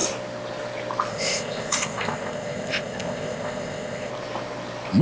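A man eating braised pale chub from a plate: a short slurp at the start, then faint clicks of chopsticks and chewing over a low steady hum. Near the end comes a loud rising vocal 'mmm' of relish, held for about a second.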